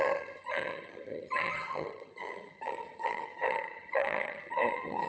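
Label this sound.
dog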